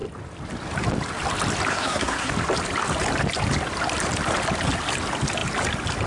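Wind buffeting the microphone over choppy water splashing and slapping against the hull of a Hobie Adventure Island sailing kayak under way.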